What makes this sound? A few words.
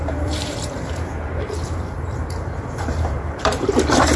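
watering can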